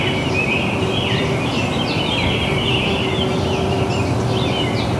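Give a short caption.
A dense morning bird chorus: many small birds chirping and twittering in short, overlapping high calls without a break, with a faint low hum coming and going underneath.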